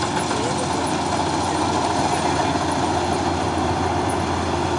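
MS-1200 tracked rice combine harvester running steadily while it cuts the crop: continuous engine and machinery noise.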